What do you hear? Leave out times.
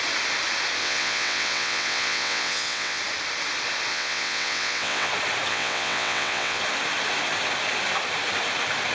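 Steady rush of a small waterfall pouring into a rock pool.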